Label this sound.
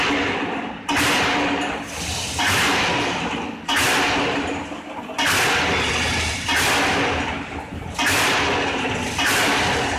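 punching machine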